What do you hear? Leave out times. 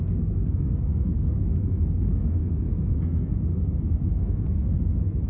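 Steady, loud low rumble of airflow and engine noise inside the cabin of an Airbus A320neo descending on approach.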